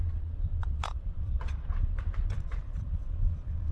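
A flathead screwdriver scraping and clicking against a Dodge Charger's plastic oil filter housing cap as the rubber seal band is pried off, a handful of short sharp clicks between about a half and two and a half seconds in. A low steady rumble lies underneath.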